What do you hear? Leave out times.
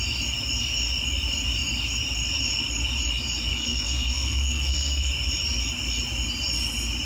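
A steady chorus of night insects chirping.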